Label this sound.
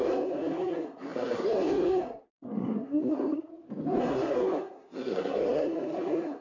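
polar bear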